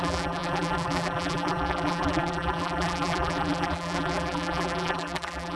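Steady, loud rushing noise with a brief dip about five and a half seconds in.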